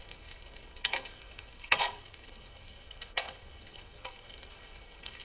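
Pork slices sizzling steadily on a hot griddle, with a few sharp clicks of metal tongs against the griddle as the meat is turned, the loudest about two seconds in.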